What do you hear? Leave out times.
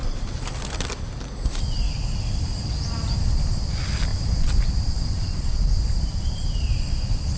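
Outdoor ambience: a steady low rumble with insects calling.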